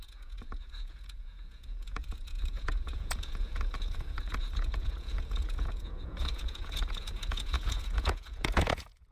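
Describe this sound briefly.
Trek Session downhill mountain bike running down a dirt trail: tyres on dirt, with the chain and frame rattling and knocking over the bumps and a heavy rumble of wind on the mounted camera's microphone.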